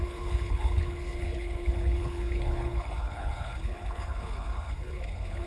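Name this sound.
tones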